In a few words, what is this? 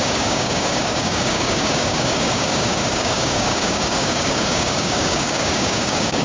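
stream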